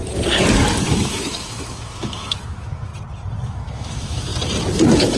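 Rustling and crunching in dry leaf litter and debris around sheets of corrugated tin, with a louder crunch about five seconds in.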